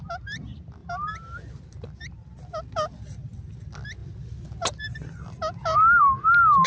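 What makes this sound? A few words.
parrot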